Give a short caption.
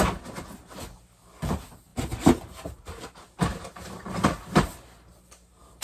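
Household items being handled and packed back into a cardboard box.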